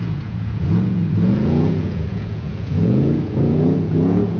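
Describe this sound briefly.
An engine revved in a string of quick throttle blips, its pitch rising and falling again and again.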